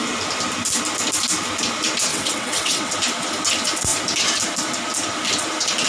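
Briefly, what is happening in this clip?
A tempering of mustard seeds, cumin, fennel, urad dal and fenugreek frying in hot oil in a wok: a steady sizzle with many sharp pops as the mustard seeds splutter.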